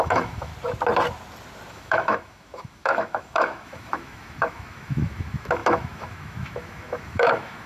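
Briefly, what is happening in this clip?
Hand-held rings and the wooden pegs of a rig obstacle knocking together as a climber swings along it, peg to peg.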